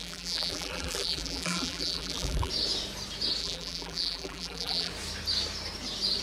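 A small bird chirping over and over in an even rhythm, about one and a half short high chirps a second. A single sharp click sounds just under two seconds in.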